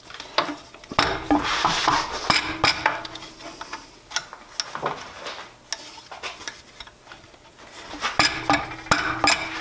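Metal clinks, taps and scraping as the steel spindle of a Jet JWL-1642EVS lathe is worked loose and slid out through the headstock and its pulley. The knocks come in two busy spells with a quieter stretch in the middle.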